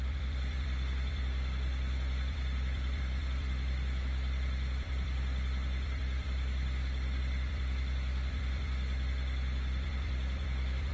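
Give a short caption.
Rollback tow truck's engine idling, a loud, steady low drone that does not change.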